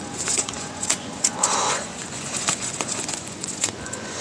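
Scissors snipping through a hen's wing feathers: a few sharp clips, the loudest about a second in and another near the end, with a soft rustle of feathers being handled in between.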